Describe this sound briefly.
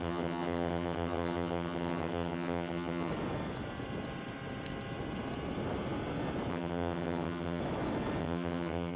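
Wind buffeting the microphone, with the electric motor and propeller whine of a HobbyZone Firebird Stratos RC plane in flight.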